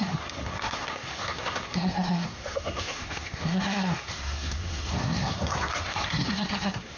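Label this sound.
goat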